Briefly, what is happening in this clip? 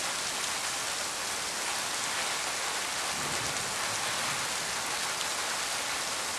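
Steady rain falling on a corrugated metal roof, an even, dense patter.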